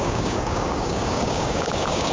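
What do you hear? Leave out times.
Wind buffeting the microphone over the steady wash of ocean surf, a loud continuous rushing noise with an uneven low rumble.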